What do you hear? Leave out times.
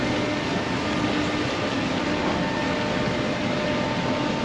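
Bulk carrier Federal Kumano's engine running with a gentle, steady hum over a constant rumble as the ship passes close by, with a few faint steady tones.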